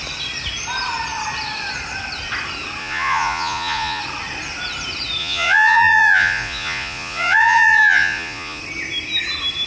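An Indian peafowl gives two loud calls, about five and a half and seven and a half seconds in, each rising and then falling in pitch. Faint falling whistles from other birds repeat throughout.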